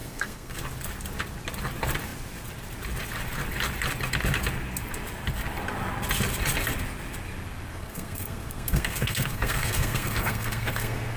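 Silicone pastry brush dabbing and swiping butter around the cups of a silicone muffin mould, with the mould shifting on the table: a run of small, irregular soft taps and clicks.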